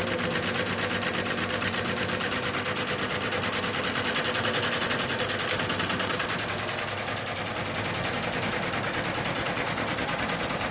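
OSAKA multi-head computerized embroidery machine stitching: the needle bars run in a steady, rapid mechanical rhythm, with one sharper click about five and a half seconds in.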